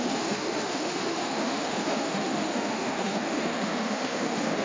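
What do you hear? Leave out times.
Floodwater rushing steadily.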